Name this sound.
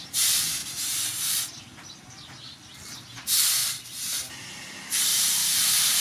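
quenching steel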